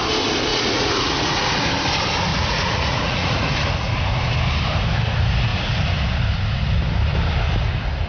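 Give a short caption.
A Bombardier CRJ-900 regional jet's twin GE CF34 turbofans running at takeoff thrust as the jet rolls down the runway, passes and climbs away.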